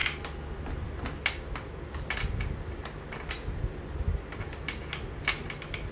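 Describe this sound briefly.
Metal roller chain being handled and fed around a dirt bike's front sprocket.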